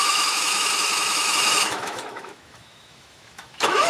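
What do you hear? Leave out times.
Great Dane Super Surfer mower engine cranked by its electric starter in six separate bursts, each opening with a rising whine.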